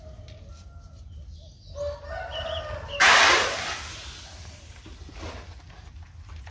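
Car tyre rolling onto a block of OASIS Spring floral foam and crushing it: a sudden loud crunch about two and a half seconds in that fades away over about a second.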